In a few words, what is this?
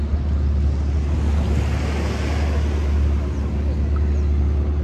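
surf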